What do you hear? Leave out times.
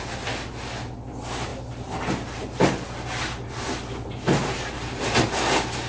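Things being handled and shifted on top of a wooden wardrobe: scattered light knocks and rustling, about half a dozen.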